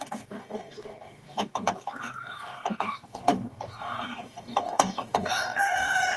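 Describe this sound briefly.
A rooster crowing.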